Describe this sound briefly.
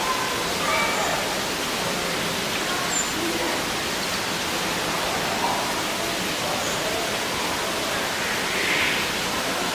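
Steady hiss of an indoor aviary's room ambience, with faint scattered chirps and distant murmurs.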